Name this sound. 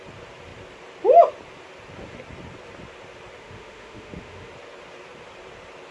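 human voice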